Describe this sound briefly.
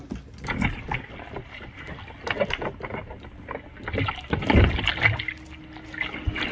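Water splashing and sloshing, with knocks against an Oru folding kayak's hull, as a swimmer hauls herself into the empty kayak from the water.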